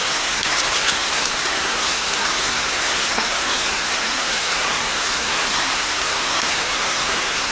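Steady rushing hiss of a nearby creek, with a few scattered sharp ticks over it.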